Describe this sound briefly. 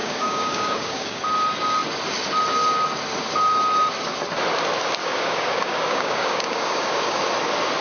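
Cat 538 log loader working: the diesel engine and hydraulics run steadily under load.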